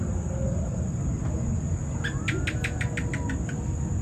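Evening outdoor ambience: crickets or other insects keep up a steady high trill over a low background rumble. About halfway through, an animal gives a quick run of about nine sharp chirps lasting just over a second.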